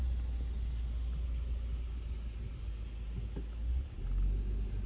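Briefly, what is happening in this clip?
Car driving slowly along an unpaved road, heard from inside the cabin as a steady low rumble.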